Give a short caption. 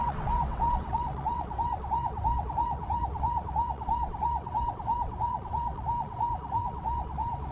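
Ambulance siren in a fast yelp.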